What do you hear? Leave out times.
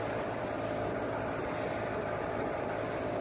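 Mercury 200 hp outboard motor running at planing speed while towing a water-skier, over the rush of water and wind.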